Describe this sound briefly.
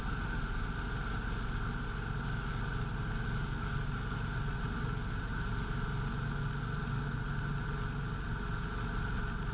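Motorcycle engine running at a steady cruising speed, holding one pitch throughout, under a steady rush of wind and road noise.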